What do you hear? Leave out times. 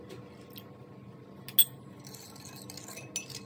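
Metal spoon stirring and clinking against a ceramic bowl of sauce.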